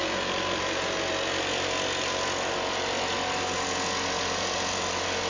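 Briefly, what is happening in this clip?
Backpack leaf blower's engine running steadily at constant throttle, blowing debris off a lawn, with an even, unchanging pitch.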